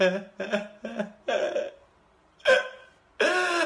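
A man's voice in short, choppy cries: four quick ones, a longer one, then a loud sharp yelp about two and a half seconds in and a final drawn-out wail.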